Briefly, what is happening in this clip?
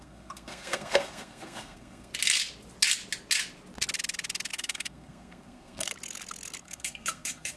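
Eggs being cracked and beaten in a stainless steel mixing bowl: sharp taps and clinks.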